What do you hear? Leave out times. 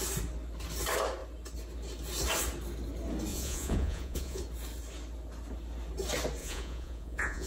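A rubber spatula scraping thick cookie dough off a mixer paddle and against a stainless steel mixing bowl, in irregular soft scrapes and light taps.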